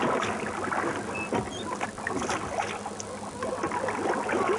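Rowboat being rowed with wooden oars: irregular splashing of the blades in the water and short knocks of the oars working in the oarlocks, with one sharper knock about three and a half seconds in.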